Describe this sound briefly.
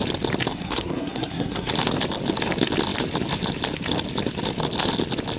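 Tyres rolling over loose gravel, with small stones crunching and clicking irregularly and constantly, and wind rumbling on the microphone.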